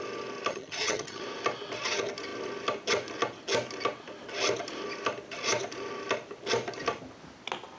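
Rotary dial of a Western Electric 500 desk telephone being wound round and spinning back for one digit after another, a rubbing, whirring mechanical sound broken by sharp clicks. It goes quieter shortly before the end, once the dialling is done.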